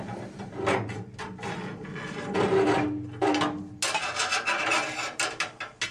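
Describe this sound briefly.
Irregular rubbing and scraping with scattered clicks and knocks from metal parts under a 1964 VW bus, as an emergency brake cable is worked by hand through the frame.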